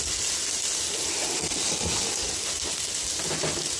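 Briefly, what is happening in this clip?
Sausages sizzling on a barbecue grill plate.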